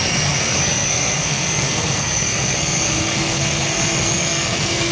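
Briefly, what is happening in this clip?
Homemade small turbojet engine running on hawthorn tincture, an alcohol fuel, and making almost no thrust on it: a steady jet roar with a thin high turbine whine that climbs slowly.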